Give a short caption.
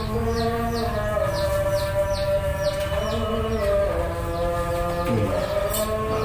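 Chickens calling.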